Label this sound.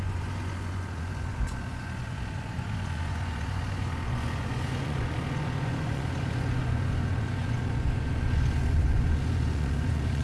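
SUV engine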